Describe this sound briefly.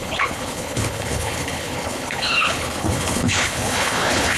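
Budgerigar rolling a small ball across a wooden floor: light ticks and knocks of the ball and the bird's feet.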